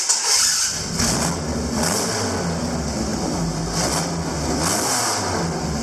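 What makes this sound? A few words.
race car engine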